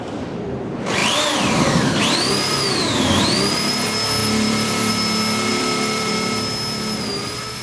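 Corded electric drill starting up about half a second in, its whine rising and dipping as it bites into the wall, then running at a steady high pitch that drops slightly near the end.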